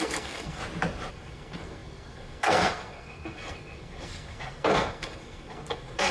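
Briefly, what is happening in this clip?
Plastic push clips being pried out of a car's trunk trim and carpeted liner with a flathead screwdriver, and the plastic trim piece being handled and pulled free: irregular clicks, snaps and knocks with short scraping rustles between them.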